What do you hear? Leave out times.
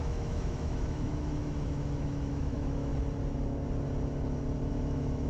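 Kawasaki Ninja sport bike engine running at road speed.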